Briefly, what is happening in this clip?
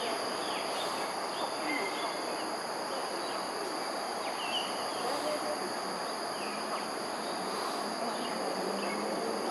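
Steady, high-pitched insect chorus, an unbroken shrill drone held throughout over a faint even background hiss.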